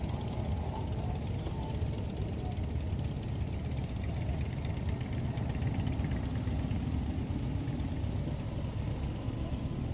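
Motorcycle engine running at low speed close to the microphone: a deep, steady rumble.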